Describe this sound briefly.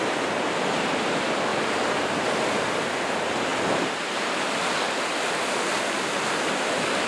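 Steady wash of lake surf, waves breaking on the beach, mixed with wind.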